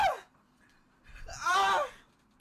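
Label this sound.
man screaming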